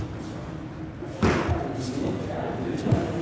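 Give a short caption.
Bodies hitting tatami mats as an aikido partner is thrown and takes breakfalls: a series of about ten heavy thuds and slaps at irregular intervals.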